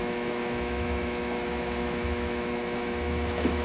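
Steady electrical mains hum under low room tone.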